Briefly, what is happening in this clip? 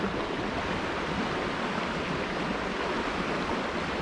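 Steady rushing of a shallow river flowing over rocks.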